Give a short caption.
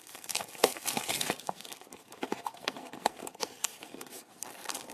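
A cardboard blind box being torn open by hand and its packaging crinkled.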